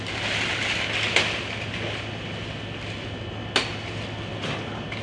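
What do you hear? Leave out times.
Bolo knife hacking at tree branches overhead: a few sharp chops.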